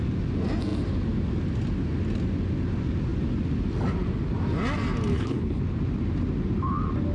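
A large pack of motorcycles, many of them sport bikes, idling together in a dense, steady low rumble, with a rider blipping the throttle about four and a half seconds in.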